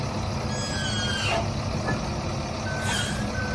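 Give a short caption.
Volvo A25D articulated dump truck's diesel engine running steadily while the hydraulics raise the dump body.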